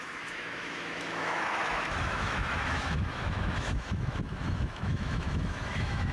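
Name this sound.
car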